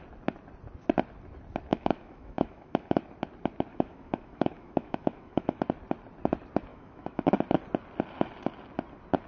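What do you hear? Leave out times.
Fireworks display.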